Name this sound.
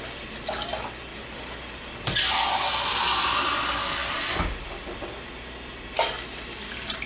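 water faucet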